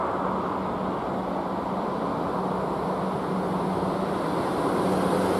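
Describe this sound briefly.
ScotRail Class 170 Turbostar diesel multiple unit running on the line, its underfloor diesel engines giving a steady low hum.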